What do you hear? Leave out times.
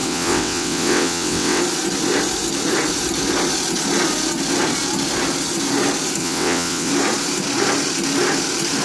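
Fully automatic Hung Thuan Vietnam-model agarbatti (incense stick) making machine running.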